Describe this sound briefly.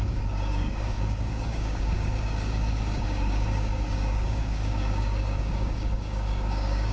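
Diesel engine of a JCB 3DX backhoe loader running steadily at a constant speed, a continuous loud drone with no revving.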